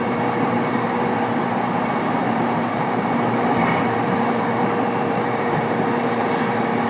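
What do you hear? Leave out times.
Running noise heard inside a JR East E233-3000 series EMU motor car (MoHa E233) moving at a steady pace between stations.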